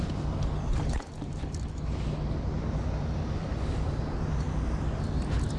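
Steady low rumble of wind and river flow on the microphone, with a single sharp knock about a second in.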